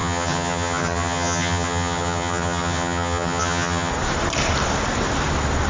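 Steady room noise of a large indoor sports hall with a low hum, and a few faint knocks, the sharpest nearly four and a half seconds in, from a football being kicked on the artificial turf.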